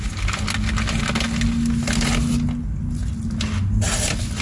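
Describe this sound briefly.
A cat licking its paw and washing its face: irregular crackly licking sounds over a steady low rumble.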